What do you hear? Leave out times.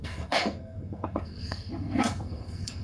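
Parts of a field-stripped Colt 1911 CO2 BB pistol being handled and taken apart on a table: a series of sharp clicks and knocks.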